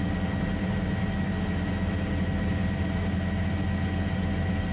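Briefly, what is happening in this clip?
Steady drone of a helicopter's engine and rotors with a constant high-pitched whine, unchanging throughout; no blasts or collapse can be heard.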